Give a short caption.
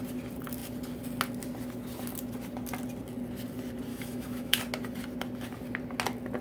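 A rolled diamond-painting canvas being unrolled by hand, its plastic cover film and paper crinkling.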